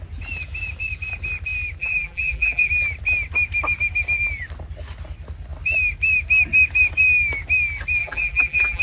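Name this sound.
whistling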